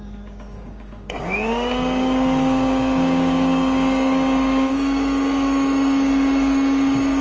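An electric mixer grinder (mixie) is grinding fresh herb leaves with water into a paste. The motor switches on suddenly about a second in, and its pitch climbs quickly to a steady whine. Near the end it is switched off and winds down with falling pitch.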